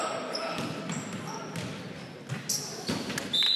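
Basketball game in a gym: voices calling out across the court and a basketball bouncing on the hardwood, then a loud, sharp referee's whistle blast near the end.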